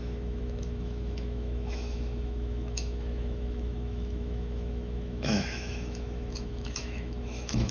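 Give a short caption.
Small scattered clicks of metal pliers squeezing split-shot sinkers onto fishing line, faint over a steady low hum.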